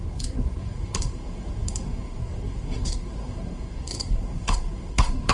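Computer mouse clicking: about eight short, sharp clicks at irregular intervals, three of them in quick succession near the end.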